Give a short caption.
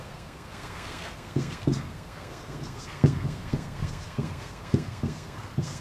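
Chalk writing on a blackboard: a run of short, irregular taps and scrapes as the words are written out.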